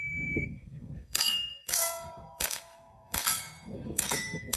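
A shot-timer start beep, then a fast string of about six .22 rimfire rifle shots, with the steel target plates ringing after the hits.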